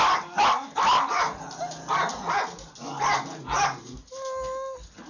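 Small dogs barking repeatedly, about ten short sharp barks in the first four seconds, followed by a brief steady high squeal of about half a second.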